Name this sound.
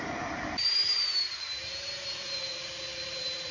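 electric drill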